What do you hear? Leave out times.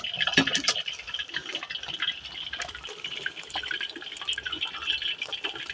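Boneless chicken pieces deep-frying in hot oil in a large steel kazan, a steady sizzle full of fine crackling pops.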